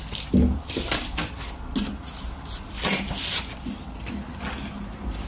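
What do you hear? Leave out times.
Clear plastic wrapping crinkling and rustling in short strokes as it is pulled off a roll of photo wallpaper, with the paper roll rubbing as it is handled.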